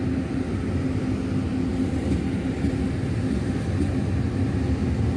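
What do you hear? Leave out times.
Push-pull Tze-Chiang express train rolling past as it pulls out of the station: a steady rumble of wheels and cars with a constant low hum, getting louder.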